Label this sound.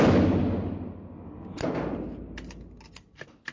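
rifle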